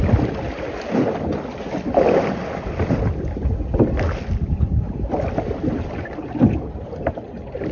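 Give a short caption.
Wind buffeting the microphone and water lapping against the hull of a small boat on open sea, an uneven rushing that rises and falls.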